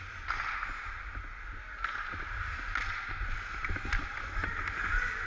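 Ice hockey skate blades scraping and gliding on rink ice, with low wind rumble on the moving microphone. Several sharp clicks of sticks and puck come in the second half.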